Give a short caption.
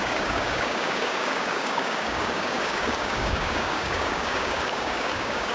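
Shallow stream rushing and splashing over boulders in a small rapid, a steady unbroken water noise.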